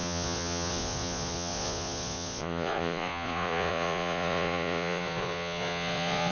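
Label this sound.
dirt bike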